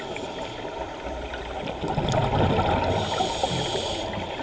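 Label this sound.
underwater water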